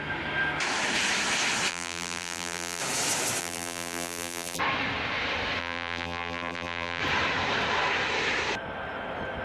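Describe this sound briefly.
Jet engines of a twin-engine widebody airliner running at takeoff power through the takeoff roll, lift-off and climb-out.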